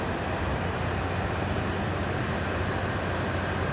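Ex-JR KiHa 183 series diesel railcar standing at the platform with its diesel engines idling: a steady low hum with an even mechanical noise over it.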